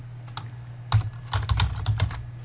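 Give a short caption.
Typing on a computer keyboard: irregular keystroke clicks in short runs, with gaps between words.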